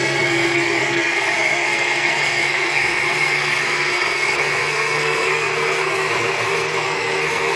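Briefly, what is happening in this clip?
Oster countertop blender running steadily, grinding dry toasted sesame seeds in its glass jar into tahini paste.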